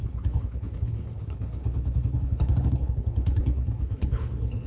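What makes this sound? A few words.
motorcycle engine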